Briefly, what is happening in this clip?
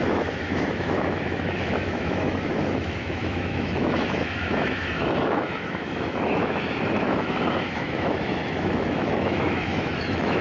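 A boat engine's steady low drone, mixed with gusty wind buffeting the microphone.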